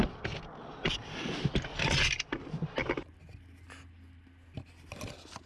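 Bolts being fitted by hand into a clutch pedal housing: metal clicks and clinks, with a scrape about one and a half seconds in, the loudest sound. After that the handling goes quieter.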